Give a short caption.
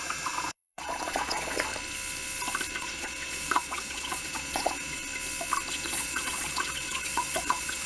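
Water running and splashing steadily into a small tank, with a few faint steady high tones over the rush of water.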